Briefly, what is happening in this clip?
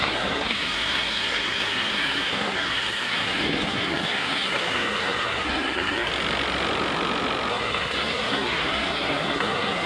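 Two-stroke paramotor engine and propeller running steadily at low cruise throttle.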